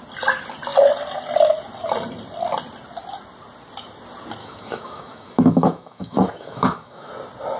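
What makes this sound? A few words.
pouring liquid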